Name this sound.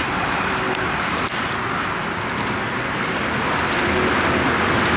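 road traffic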